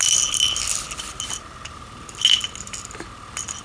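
Plastic baby rattle with small beads inside being shaken: a quick run of rattling and clinking in the first second and a half, then one short shake about two and a half seconds in.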